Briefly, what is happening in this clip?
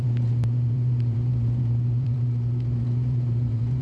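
Turboprop engine and propeller of an Azul airliner at takeoff power, heard from inside the cabin next to the engine: a loud, steady low propeller drone through the takeoff roll and liftoff.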